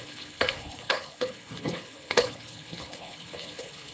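Sliced onions and garlic sizzling in oil in a non-stick pot, stirred with a metal ladle that knocks and scrapes against the pan several times, each knock ringing briefly.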